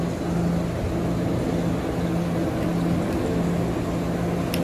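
Boat-ride ambience inside a dark show scene: a steady low rumble with a low hum that pulses on and off about every two-thirds of a second. A single sharp tick comes near the end.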